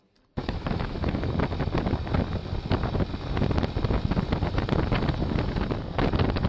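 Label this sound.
wind noise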